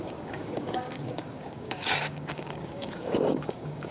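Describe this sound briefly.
Close-miked eating: biting and chewing soft food.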